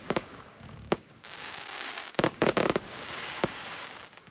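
Firework battery firing a rapid run of sharp bangs as shells launch and burst. The bangs come in clusters, with a dense group a little past halfway, and a crackling hiss of glitter stars fills the gaps between them.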